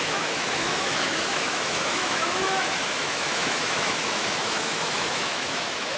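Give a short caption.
Kapil Dhara waterfall.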